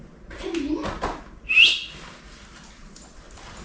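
A person gives one short, sharp whistle, rising and then falling, a little under two seconds in, to call a dog.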